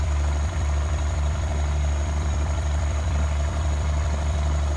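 M35A2 deuce-and-a-half military truck's turbocharged multifuel inline-six engine running in a steady low drone as the truck drives through deep floodwater, heard from inside the cab.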